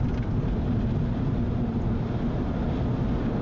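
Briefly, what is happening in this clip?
Steady rumble and hum of a vehicle running.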